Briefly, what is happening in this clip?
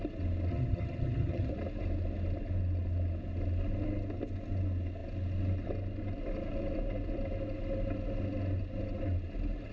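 ATV engine running steadily as the quad rides along a rough, rocky dirt trail, its low engine note holding even throughout.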